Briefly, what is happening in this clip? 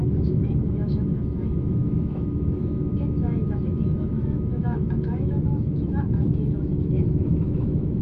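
Cabin noise of a JR East E657-series electric train running at speed: a steady low rumble of wheels and running gear on the rails that holds an even level throughout.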